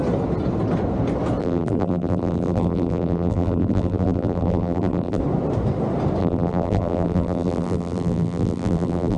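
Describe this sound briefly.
Train of a wooden side-friction scenic railway roller coaster rolling along its track: a steady rumble with scattered clacks from the wheels and track.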